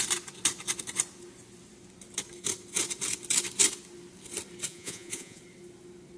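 Small carving knife cutting and scraping into pumpkin rind and flesh, making short, crisp, irregular scratching clicks in several bursts.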